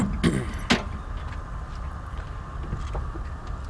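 A short throaty vocal sound, then a single sharp click about half a second in from a car door's chrome push-button handle and latch being worked, with a low steady background after.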